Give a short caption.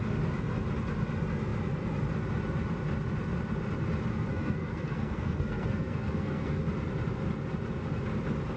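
New Holland CR9.90 combine harvester running steadily under load while harvesting rice.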